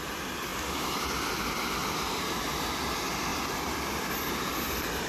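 Steady rush of water from a small river waterfall and its rapids.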